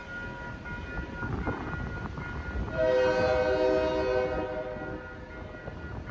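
Diesel locomotive's multi-chime air horn sounding once about three seconds in and holding for about two seconds, over the steady ringing of a grade-crossing warning bell.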